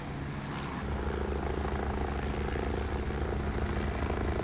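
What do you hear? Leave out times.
Military helicopter rotors and engines running with a steady low beating drone.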